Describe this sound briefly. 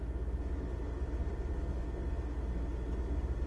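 Steady low machine hum with a whine of steady tones, running at an even level throughout, with a few short sharp clicks scattered through it: computer mouse clicks as a PDF is opened.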